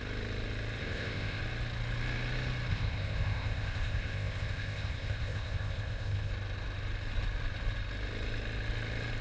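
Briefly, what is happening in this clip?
Husqvarna 701 Enduro's single-cylinder engine running steadily at low revs on a dirt track.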